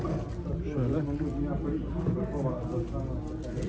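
Indistinct background chatter of several men talking at once, no single voice in front.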